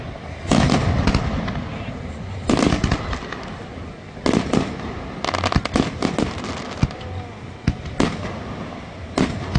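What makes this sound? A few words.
fireworks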